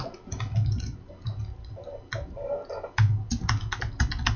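Typing on a computer keyboard: irregular keystroke clicks, coming quicker near the end.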